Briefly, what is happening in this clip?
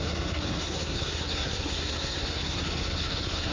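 A vertical band sawmill running and cutting a hardwood log: the machine's steady running with the hiss of the blade through the wood.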